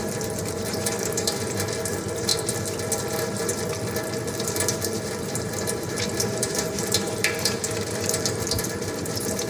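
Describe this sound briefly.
Tap water running steadily into a stainless steel sink while hands are soaped and rubbed under the stream, over a steady hum.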